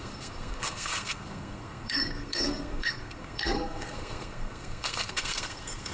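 A metal pipe knocking against a trailer wheel hub: four sharp metallic clinks with a short ring, between about one and a half and three and a half seconds in, with scraping and rubbing before and after.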